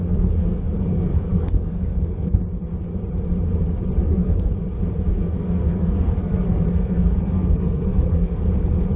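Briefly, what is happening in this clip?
Steady low rumble of wind buffeting the microphone and tyre noise from a road bicycle ridden at race speed, with no break or change throughout.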